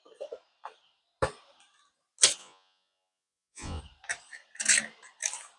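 Pages of a card deck's paper guidebook being leafed through: scattered soft clicks and rustles, a sharper tap about two seconds in, then a run of quicker rustles near the end.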